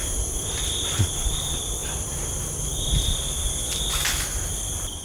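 Crickets and other insects chirring steadily at several high pitches, over a low rumble, with a faint click about four seconds in.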